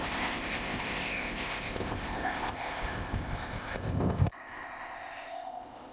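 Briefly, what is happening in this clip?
Passenger coaches of an express train passing at high speed.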